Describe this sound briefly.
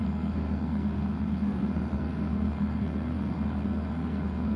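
Steady low hum running throughout.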